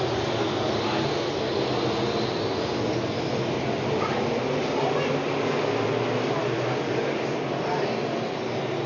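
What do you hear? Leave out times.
A field of dirt-track Modified Street race cars running at racing speed in a pack, a loud steady engine drone.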